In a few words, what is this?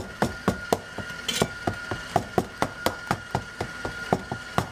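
spatula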